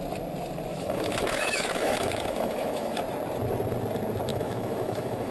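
Steady car driving noise as picked up by a dashcam. A loud, noisy burst lasting about a second comes in around one and a half seconds in, and a few faint clicks follow later.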